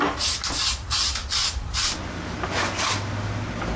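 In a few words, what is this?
spray can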